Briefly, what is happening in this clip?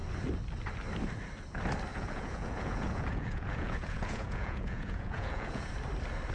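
Mountain bike riding fast down a rocky dirt trail: wind buffeting the bike-mounted microphone over tyres rolling on loose dirt and stones, with short knocks and clatter from the bike over the rocks.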